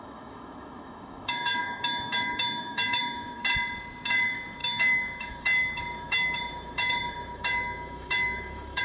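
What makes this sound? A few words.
crossing bell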